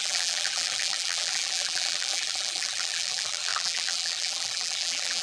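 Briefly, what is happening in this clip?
Pieces of galangal-spiced chicken, boiled and drained, deep-frying in hot oil in a wok.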